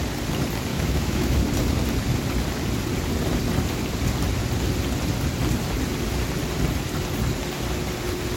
Soundscapes > Nature
STORM-Samsung Galaxy Smartphone Heavy Rain, Rumbling Thunder, Two Loud Rumbles Nicholas Judy TDC
Heavy rain and thunder rumble. Two loud rumbles.
rain, loud